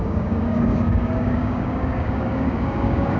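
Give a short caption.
Large Caterpillar wheel loader's diesel engine running steadily.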